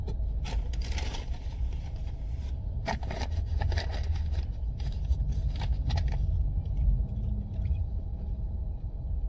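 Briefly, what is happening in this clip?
Steady low rumble inside a car.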